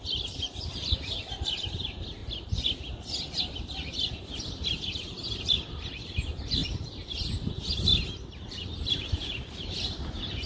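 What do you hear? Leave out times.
A flock of small birds chirping and chattering constantly, many short overlapping high chirps with no pause, over a low background rumble.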